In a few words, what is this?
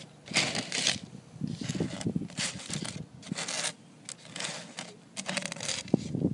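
plastic plate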